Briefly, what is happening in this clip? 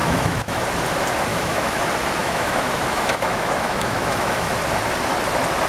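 Heavy rain falling steadily on garden trees and shrubs.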